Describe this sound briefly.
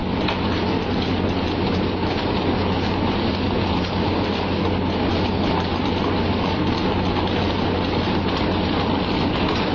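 Steady loud rushing hiss of water spraying and splashing like heavy rain, from the deck sprayers that live-bait albacore boats run over the sea surface, with a low steady hum of the boat's engine beneath.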